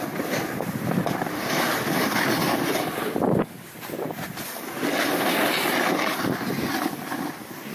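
Snowboard sliding over snow: a rough scraping hiss that swells and fades, mixed with wind noise on the microphone, and one brief louder scrape about three and a half seconds in.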